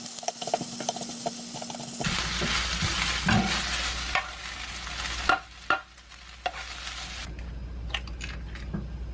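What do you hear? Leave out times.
Fried rice with duck and mustard-leaf kimchi sizzling in a nonstick frying pan, stirred and scraped with a wooden spatula.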